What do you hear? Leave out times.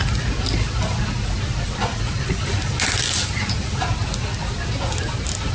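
Small plastic parts of a glucometer's optical sensor housing handled and pried apart by hand: faint scattered clicks and taps.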